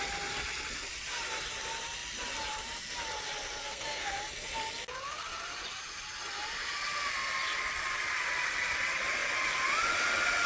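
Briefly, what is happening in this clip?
Small RC tractor's electric drive motor and gears whining and rattling as it pulls a small plow through soil, the whine wavering up and down in pitch with the throttle.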